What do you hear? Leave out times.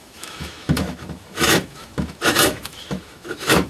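Gouge cutting into a spruce cello top while roughing out the arching.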